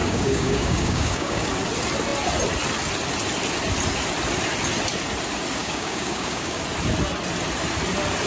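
Heavy rain falling hard and steadily onto flat concrete rooftops, a dense unbroken hiss.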